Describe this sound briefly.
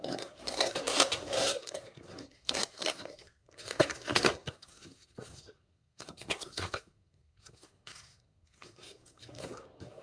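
Cardboard box being handled and opened by hand.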